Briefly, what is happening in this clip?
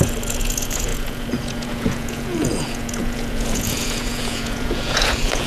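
Water lapping against a fishing kayak's hull, with wind rumble on the microphone and a faint steady hum.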